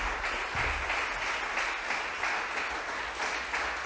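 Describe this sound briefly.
Concert hall audience applauding.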